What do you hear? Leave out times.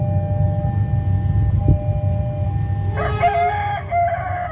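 A diesel-hauled passenger train passing close by on the main line.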